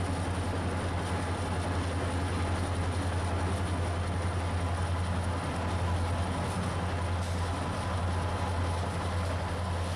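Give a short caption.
Canadian National diesel freight locomotive running under power alongside, a steady low engine rumble with wheel and rail noise. It is heard from a car pacing the train, so road noise mixes in.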